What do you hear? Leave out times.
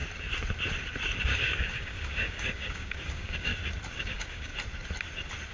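A carriage horse's hooves clip-clopping on cobblestones, with uneven sharp strikes over the steady rumble and rattle of the carriage's wheels rolling on the cobbles.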